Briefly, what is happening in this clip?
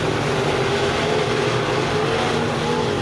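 A pack of crate-engine dirt-track race cars running laps together: a loud, continuous engine drone whose pitch wavers slightly as the cars go round the oval.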